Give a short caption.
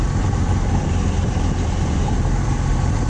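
BMW R 1200 C boxer-twin motorcycle engine and exhaust running under way at cruising speed.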